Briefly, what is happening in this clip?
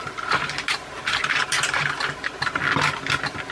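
Irregular clicks, taps and clatter of hard plastic as a toy RC car's clip-together plastic gearbox housing is handled and pried apart with small tools.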